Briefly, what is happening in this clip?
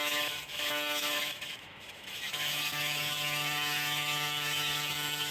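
Handheld laser rust-cleaning head firing on rusty steel tube.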